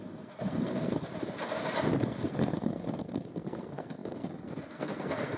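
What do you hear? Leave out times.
Steam locomotive Bunty, a narrow-gauge engine built by Neville Smith and Alan Keef in 2010, hisses steadily as steam blows from its open cylinder drain cocks.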